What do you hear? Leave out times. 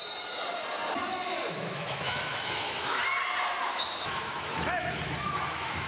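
Handball play in a large sports hall: the ball bouncing on the wooden court amid players' and spectators' shouting, with several brief shrill high tones.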